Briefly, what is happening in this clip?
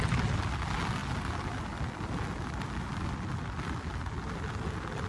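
Wind rushing over the microphone of a sport motorcycle at highway speed, with the engine running underneath, its pitch slowly rising and falling.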